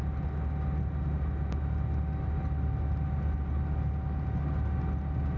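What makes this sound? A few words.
aircraft engine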